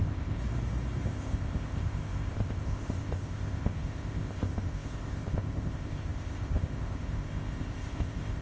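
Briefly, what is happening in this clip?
Ferry under way: its engine runs as a steady low hum, with wind and rushing water over it and wind buffeting the microphone.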